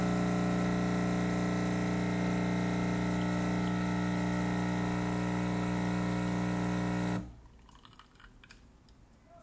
Nespresso Machine Brewing a small Expresso Coffee
Joaco CSP